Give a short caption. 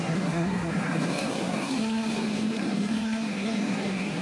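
Several go-kart engines running at race speed on a dirt track, a constant layered drone whose pitches rise and fall as the karts accelerate out of the turns and lap past.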